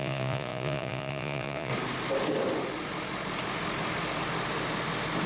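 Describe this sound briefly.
Pickup truck engine running at low revs as the truck creeps down a trailer's ramps, with a few sharp knocks and clanks along the way.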